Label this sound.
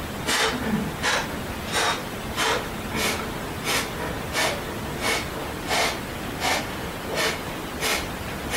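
breathing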